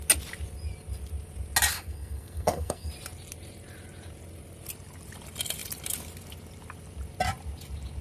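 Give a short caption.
A metal ladle stirring a thick curry simmering in a steel pan: soft liquid stirring and bubbling, with scattered clinks of the ladle against the pan and a low rumble underneath.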